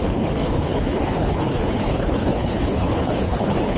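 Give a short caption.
Steady, loud rush of airflow over a camera mounted on the wing of a Schweizer 2-33 glider in flight.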